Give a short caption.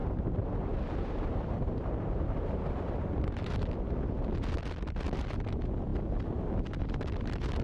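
Loud, steady freefall wind rushing over and buffeting a head-mounted camera's microphone.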